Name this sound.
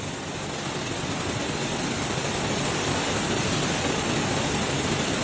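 polishing machine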